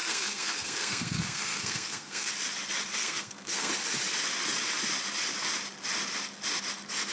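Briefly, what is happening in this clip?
Plastic bags rustling and crinkling in irregular bursts as they are handled and wrapped, over a faint steady low hum.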